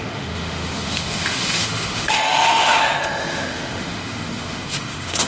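BMX bike riding on wet concrete over a steady rushing background of wind and traffic. A sharp click about two seconds in is followed by a pitched tone of about a second, and there are a few knocks near the end.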